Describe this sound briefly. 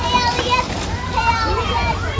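Several young children's voices chattering and calling out high and excited as they play, over a steady low rumble.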